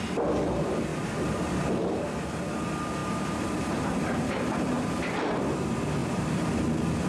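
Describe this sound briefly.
Horizontal band sawmill line running, a MEBOR HTZ 1200 Plus with its log deck and conveyors: a steady mechanical noise with a faint whine and occasional knocks and clanks of timber and steel.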